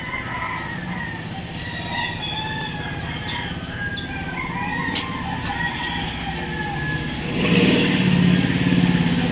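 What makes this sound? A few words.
birds and engine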